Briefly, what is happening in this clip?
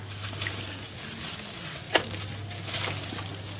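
Hands sloshing and squelching in a tub of water, crumbling wet sand-and-cement lumps into a gritty slurry, with many small splashes and wet crackles.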